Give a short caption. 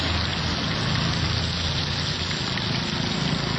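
Masala-marinated fish frying in hot oil on a flat dosa tawa, a steady sizzling hiss. A low, steady rumble runs underneath.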